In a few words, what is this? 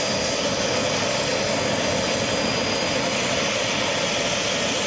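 jet engine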